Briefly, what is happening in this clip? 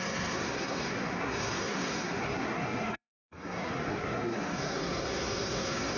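Metal lathe running steadily while turning a small hose nipple.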